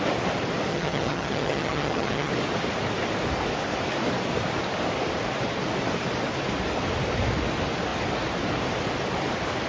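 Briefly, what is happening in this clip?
Shallow rocky stream rushing over stones in small rapids: a steady, unbroken rush of water.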